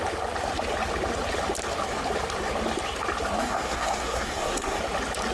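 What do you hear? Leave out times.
Shallow stream water trickling steadily. A few sharp clicks sound over it as pearls are dropped into a handful of others and knock together.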